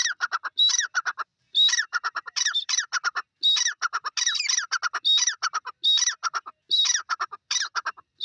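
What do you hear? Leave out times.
Grey francolin calling.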